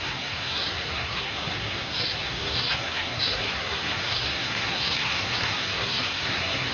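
Outdoor ambience by a small ditch: a steady hiss with a short high chirp repeating about once or twice a second.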